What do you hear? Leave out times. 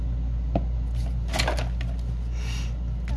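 Light paper rustles and a few soft taps from hands pressing down and handling a glued paper collage piece.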